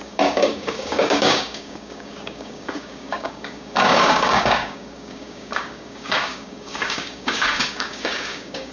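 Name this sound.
pouring water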